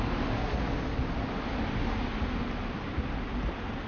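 Steady city street noise: a continuous rush of traffic with no single event standing out.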